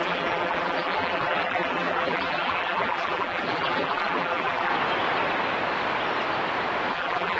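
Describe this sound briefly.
Trail camera's own field recording of summer woodland: a steady low hiss with faint high chirps scattered through it and a thin steady high tone.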